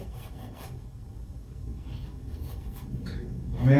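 Shiva Paintstik oil paint stick drawn across unprimed rag paper: a series of short, faint rubbing strokes over a low room hum.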